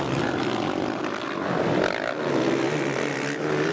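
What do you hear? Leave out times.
Engines of several racing quad ATVs revving hard on a dirt track, rising and falling in pitch as the riders accelerate and back off, several machines at once.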